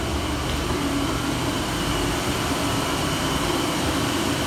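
Ship's centralised air-conditioning plant running: a steady, loud machinery drone from the compressor and its motor, with a low hum and a thin high whine over it.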